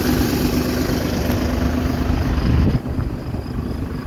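Tractor engine idling steadily, a low even hum. About three seconds in there is a brief low rumble, and after it the sound is quieter.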